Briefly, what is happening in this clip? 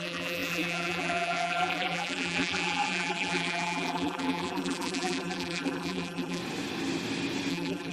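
A Sydney Trains Waratah (A set) double-deck electric train accelerates away from the platform and past the camera. The traction motors whine, rising in pitch, under the building running noise.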